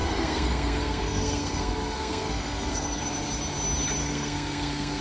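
MEMU electric multiple unit drawing into a station, a steady low electric hum and rumble from the train, with a faint thin high tone in the middle. The sound cuts out abruptly for a moment near the end.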